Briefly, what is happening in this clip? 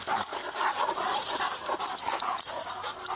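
Two dogs, a Great Dane and a smaller dog, vocalizing in irregular bursts through rough play.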